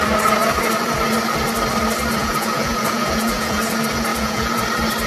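High-powered countertop blender running steadily at high speed, pureeing fruit, greens and water into a smoothie: a steady motor hum with a whine and a whirring rush from the jar.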